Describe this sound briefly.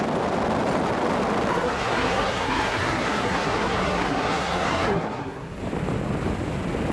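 Loud, gusting wind rush buffeting an action camera's microphone during a tandem parachute descent under an open canopy, with a couple of brief lulls.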